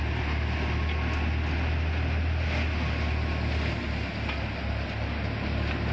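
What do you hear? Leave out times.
Paddy thresher running steadily under power, a continuous machine drone with a strong low hum.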